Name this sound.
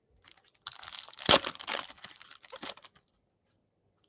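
card pack wrapper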